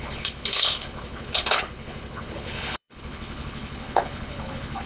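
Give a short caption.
Metal cookware clanking: an iron kadai, its metal ladle and a metal lid knocked together and set down on a mud stove.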